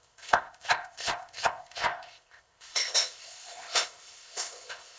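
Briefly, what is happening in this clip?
Chef's knife slicing an onion on a wooden cutting board.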